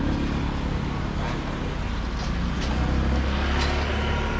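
Street traffic: a motor vehicle engine running close by with a steady low rumble, a few light clicks over it.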